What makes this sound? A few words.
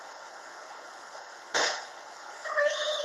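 plastic bottle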